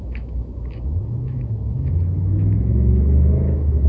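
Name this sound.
vehicle engine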